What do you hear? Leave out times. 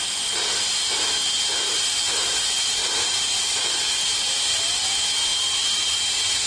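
Steam locomotive standing and hissing steam.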